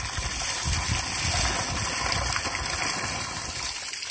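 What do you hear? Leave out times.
Water pouring steadily from the outlet of a farm irrigation pipe and splashing onto the ground, with hands rinsing in the stream.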